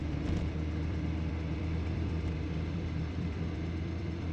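Honda Gold Wing GL1800's flat-six engine running steadily while riding, mixed with steady wind and road noise, picked up by a helmet-mounted camera.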